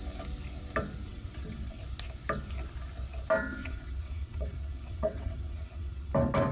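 Carom seeds (ajwain) frying in hot oil in a stainless steel pot, with a faint sizzle, while a wooden spatula stirs and knocks against the pot. The knocks come a few at a time, with a quick cluster of louder ones near the end.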